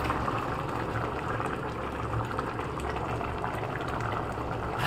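Chicken curry bubbling steadily as it simmers in an aluminium pressure-cooker pot on a gas stove. A brief louder noise comes near the end.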